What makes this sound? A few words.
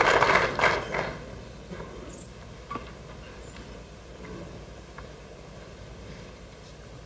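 applause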